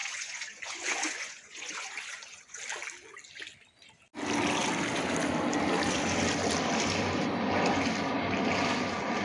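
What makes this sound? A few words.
water splashing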